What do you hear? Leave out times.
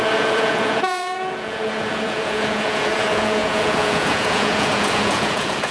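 ET22 electric locomotive passing at the head of a train of loaded open coal wagons.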